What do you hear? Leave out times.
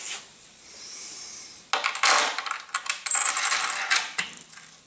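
DeWalt cordless drill with a self-centering bit, drilling pilot holes through the holes of an aluminium track into plywood.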